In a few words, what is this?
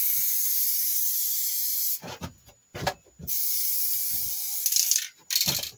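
spray can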